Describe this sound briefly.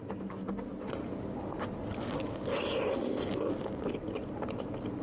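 Close-miked eating of rice and curry by hand.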